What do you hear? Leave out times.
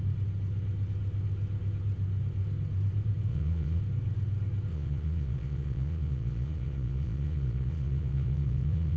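Vehicle engine idling steadily, heard from inside the cab, while it warms up after a cold start.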